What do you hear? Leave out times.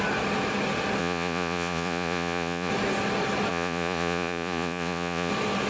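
2002 Nova Bus LFS transit bus's diesel engine running steadily: an even hum with a few held tones and no change in pitch or level.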